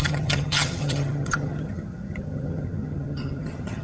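Steady low hum with a few faint light clicks in the first second and a half.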